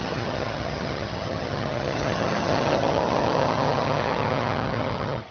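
Motor vehicle engine running nearby: a loud rush with a low steady hum underneath, swelling to its loudest in the middle and cutting off suddenly about five and a half seconds in, leaving a faint hiss.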